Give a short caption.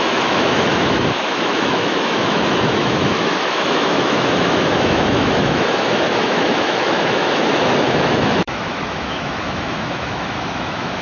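Steady rush of flowing water.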